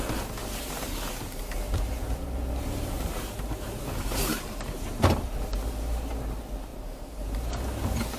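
Jeep Wrangler JKU creeping slowly off-road, a steady low engine and drivetrain rumble heard from inside the cabin, with one sharp knock about halfway through.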